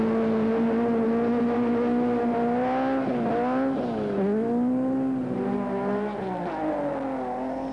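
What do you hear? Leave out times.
Rally car engine driven hard.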